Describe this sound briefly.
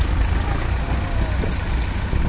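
Diesel farm tractor engines running steadily with a low rumble while the tractors pull trolleys through mud.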